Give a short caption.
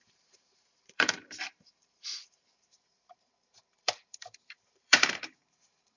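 Plastic snap clips of an Alienware M14x laptop's top cover clicking and popping loose as a plastic pry tool works along the seam: irregular small clicks and scrapes with several louder snaps.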